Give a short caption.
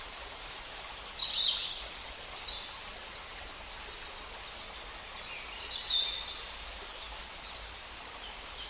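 Rainforest ambience: many birds chirping and trilling over a steady hiss.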